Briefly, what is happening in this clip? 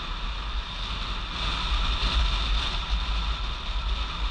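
Wind buffeting the microphone of a bike-mounted camera on an e-bike riding at speed, a steady low rumble with a constant high hum above it.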